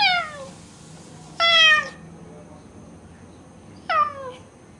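A house cat meowing loudly three times, each meow about half a second long and falling in pitch, with pauses of one to two seconds between them. The cat is calling out while left home alone.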